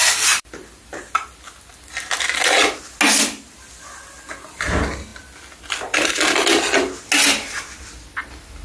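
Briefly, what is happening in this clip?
Metal putty knife scraping along a plastered wall while spreading and smoothing filler.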